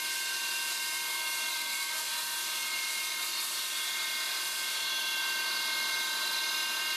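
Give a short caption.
CNC mill spindle running with a small end mill cutting a bearing tang notch into the aluminium main bearing girdle of a Lotus 907 engine.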